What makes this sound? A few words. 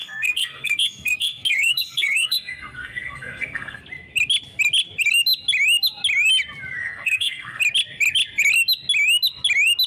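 magpie-robin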